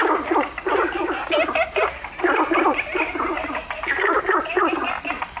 富陽自然生態公園, Taipei City, Taiwan - Frogs sound
In the park, Frog sound, Ecological pool
Zoom H2n MS+XY